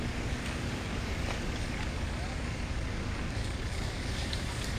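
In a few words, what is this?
engine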